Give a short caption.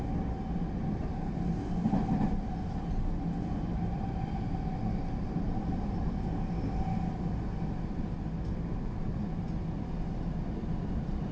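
Running sound inside a JR West 225 series 5100 subseries electric multiple unit at speed.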